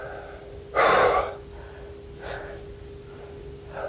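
Heavy breathing of a person straining to hold a plank: one loud exhale about a second in, then two fainter breaths, over a faint steady hum.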